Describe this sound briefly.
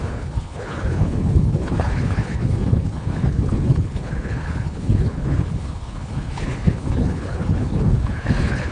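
Wind buffeting the microphone as a steady low rumble.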